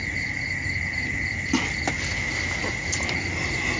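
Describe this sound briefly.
Crickets chirping steadily: a continuous high trill with an evenly pulsing chirp above it. A few short clicks stand out.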